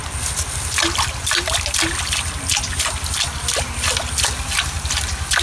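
A hooked fish thrashing at the water's surface, a quick irregular run of sharp splashes starting about half a second in and stopping near the end.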